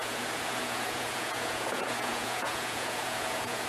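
Steady background hiss of a quiet room recording, with two faint short clicks a little after halfway.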